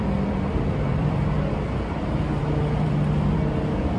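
Steady background noise of an underground parking garage: an even rumble with a low hum under it.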